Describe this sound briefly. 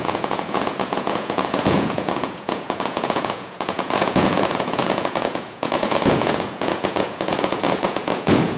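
A long string of castagnole firecrackers laid in a line along a paved street going off in a rapid, continuous crackle of bangs.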